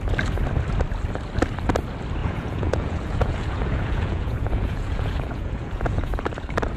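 Wind buffeting the microphone on a small boat at sea, with scattered sharp knocks and taps from the net and gear being handled by hand.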